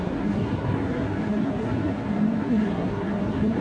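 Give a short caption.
Steady hum of factory machinery: an even drone with several constant tones in it, unchanging throughout.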